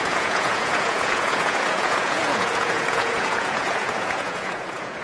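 Spectators at a junior rugby match applauding, a dense patter of many hands clapping. It fades away over the last second or two.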